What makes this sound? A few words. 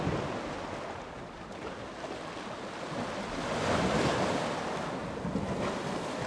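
sea waves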